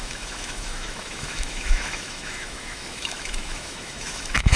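Water sloshing quietly around a person wading through a shallow creek, then about four and a half seconds in a sudden loud burst of splashing as he pushes into the water.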